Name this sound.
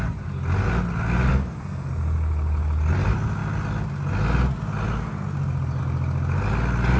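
truck engine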